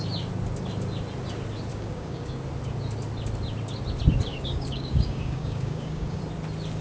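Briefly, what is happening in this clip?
Russian/Carniolan honey bees buzzing in a steady low hum around the hive, with many short bird chirps over them. A few low thumps.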